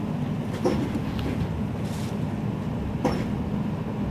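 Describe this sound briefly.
Inside a 485-series electric limited express running slowly as it approaches its stop: a steady rumble of wheels on track.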